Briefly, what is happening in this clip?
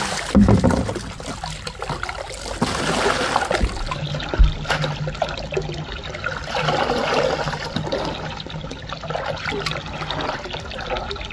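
Water trickling from a bamboo pipe into a plastic basin, with splashing as greens are washed by hand.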